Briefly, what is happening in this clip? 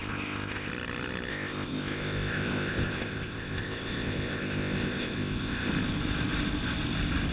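Quad bike engine running as it is ridden over rough ground, its pitch shifting with the throttle.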